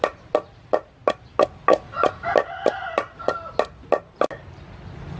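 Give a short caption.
Long wooden pestle pounding red chilies in a large wooden mortar.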